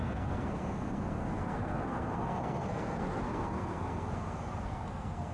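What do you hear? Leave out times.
A passing vehicle.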